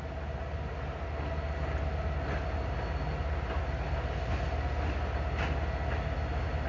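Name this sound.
freight train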